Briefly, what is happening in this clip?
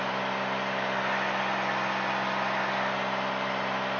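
Single-engine piston airplane's engine and propeller, heard inside the cabin as a steady drone with several held tones.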